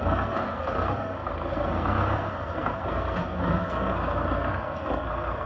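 Belarus 510 tractor's diesel engine running steadily while working its hydraulic front loader, lifting and tipping a bucket of straw.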